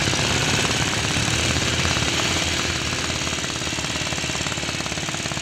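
Rapid, steady mechanical rattle of many even beats a second with a hiss over it, starting abruptly and running on without a break.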